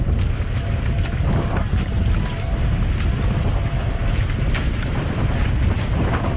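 Heavy wind buffeting the microphone over the rush of water along a Hobie 18 catamaran's hulls as it sails at speed, with short splashes of spray now and then.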